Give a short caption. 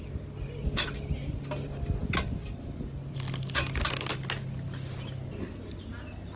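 Knocks and clatters of a garden chair and a large board being handled and set down on grass.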